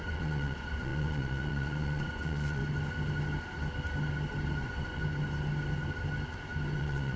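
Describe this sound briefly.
Cabin noise of a Boeing 737-900ER taxiing, heard inside the cabin over the wing: its CFM56-7B engines run steadily at low taxi thrust, a constant whine of unchanging pitch over a low rumble.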